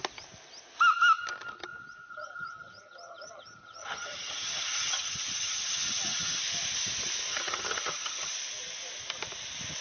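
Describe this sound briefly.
Narrow-gauge steam locomotive.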